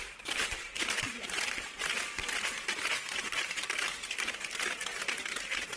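Spectators clapping: a dense, irregular patter of sharp claps and slaps, several a second.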